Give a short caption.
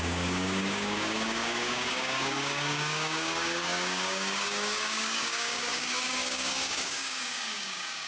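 Supercharged Honda Civic FN2 Type R's K20 2.0-litre four-cylinder engine making two full-throttle pulls on a rolling-road dyno.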